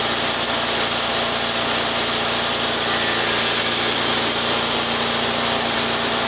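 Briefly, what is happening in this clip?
Portable bandsaw mill running steadily as its blade cuts through a mesquite log, the engine holding an even, unchanging pitch.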